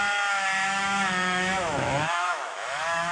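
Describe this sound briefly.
Gasoline chainsaw cutting into a standing tree trunk, its engine pitch repeatedly rising and falling as the chain bites into the wood and frees up again.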